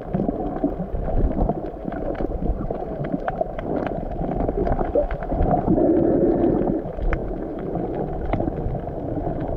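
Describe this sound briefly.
Muffled underwater noise picked up by a submerged camera: a low, steady water rush with scattered faint clicks and crackles and a few brief swells.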